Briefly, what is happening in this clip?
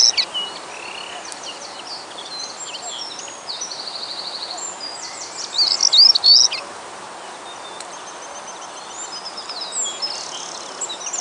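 Songbirds singing on open heath: short, bright, high-pitched phrases and rapid trills.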